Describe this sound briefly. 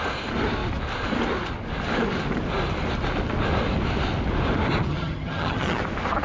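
Wind buffeting a camera microphone, with the rumble of a hardtail mountain bike rolling fast over a dirt trail and occasional sharp knocks.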